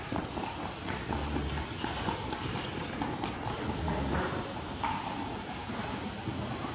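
Miniature horse trotting on a dirt floor: a quick, irregular run of hoofbeats.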